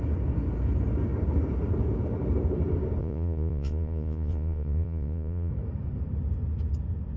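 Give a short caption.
CSX coal train's hopper cars rolling past a grade crossing: a steady rumble of wheels on rail.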